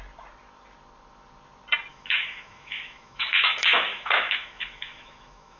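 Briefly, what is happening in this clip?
Snooker shots.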